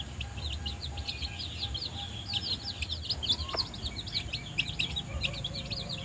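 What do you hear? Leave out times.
A brood of young chicks peeping without pause.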